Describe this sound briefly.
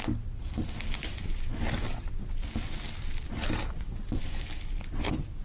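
Fluffy slime mixed with foam beads being stretched and pulled apart by hand, giving a dense run of crinkly, crackling pops.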